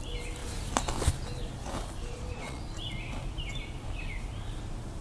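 A songbird chirping in short repeated notes, most of them in the second half, over a steady low rumble of outdoor background noise, with a couple of faint clicks about half a second in.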